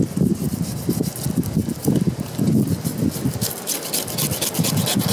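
A knife scraping and cutting along a pike's scaly skin on a wooden board. Irregular dull rubbing strokes give way, about three and a half seconds in, to a quick run of crisp, scratchy scrapes.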